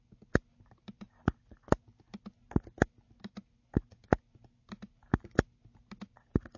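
Computer keyboard typing: a run of irregular key clicks, some struck harder than others, roughly three or four a second.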